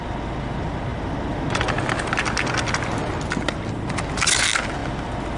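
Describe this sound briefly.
Scattered light clicks and taps over quiet room tone, in a few short clusters.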